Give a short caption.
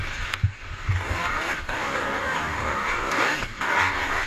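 Off-road buggy's engine racing at full load over a rough dirt track, revving up and dropping again and again as the driver works the throttle through the bends, with knocks and rattles from the jolting frame.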